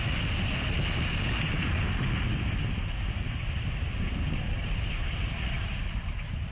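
Airbus A380's four turbofan engines on the landing roll: a loud, steady jet rush with a hiss on top, easing slightly near the end.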